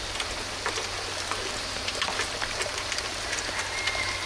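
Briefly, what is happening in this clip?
Campfire of dry bamboo and wood crackling.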